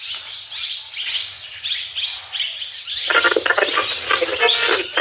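Birds chirping, a short call repeated about twice a second. About three seconds in, a louder, busier sound comes in over them.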